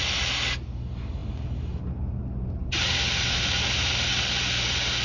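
Air hissing out of a 35-inch tire through a Rhino USA valve-core-removal deflator, let out in two bursts: a short one at the start and a longer one of about two and a half seconds from about three seconds in. This is the last of airing the tire down to 15 PSI.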